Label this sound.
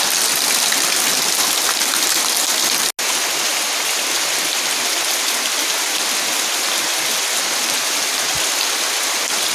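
rain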